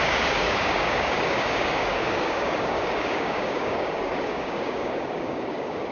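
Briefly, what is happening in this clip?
A steady rushing noise, with no tone or rhythm in it, fading out slowly.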